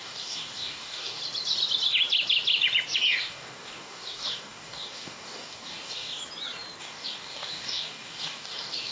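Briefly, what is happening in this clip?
A songbird singing.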